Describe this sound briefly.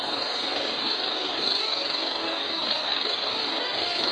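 Steady city street noise with a continuous high-pitched whirr and no clear single event.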